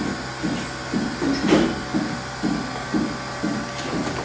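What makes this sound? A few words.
milking machine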